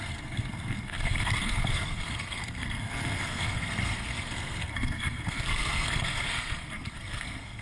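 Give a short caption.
Skis scraping and carving on packed snow, with wind rushing over the microphone.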